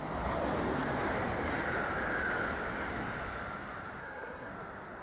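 Passenger train passing through a station at speed: a loud rush of air and wheel-on-rail noise that swells to its peak about half a second in, with a steady high-pitched ring over it, then slowly dies away as the train goes off down the line.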